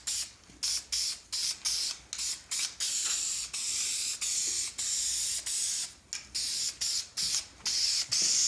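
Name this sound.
spray can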